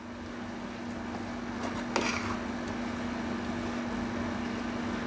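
Metal spoon softly scraping and stirring parboiled rice and chicken in a large aluminium pot, with a light clink about two seconds in, over a steady low hum.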